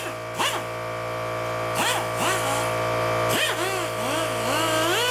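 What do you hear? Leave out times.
Pneumatic pencil die grinder with a conical grinding stone, whining steadily at full speed against a painted metal plate.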